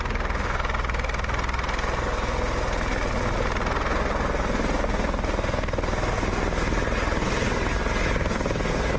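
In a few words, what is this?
helicopter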